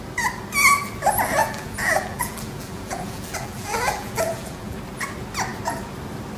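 Young puppies whimpering and yipping in many short, high calls, some sliding in pitch, while they play-fight together.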